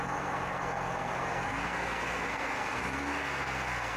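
Heavy diesel dump truck running as it tips its raised body and dumps soil, with a rushing noise throughout. The engine pitch steps up twice, about two seconds in and again at about three seconds, as it is revved to work the tipping hydraulics.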